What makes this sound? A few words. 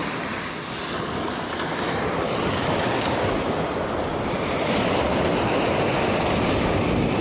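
ocean waves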